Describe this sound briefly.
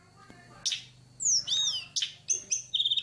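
Hill blue flycatcher (tledekan gunung) singing.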